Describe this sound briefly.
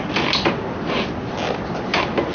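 Metal hand tools (a wrench and socket extension) clinking and clanking as they are handled and set down on concrete, with the odd scrape, during removal of the front shock bolts.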